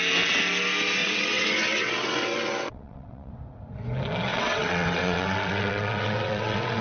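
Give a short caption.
Supercharged 5.0 V8 of a 2014 Roush F-150, breathing through long-tube headers and a Corsa exhaust, revving hard in several short clips cut together.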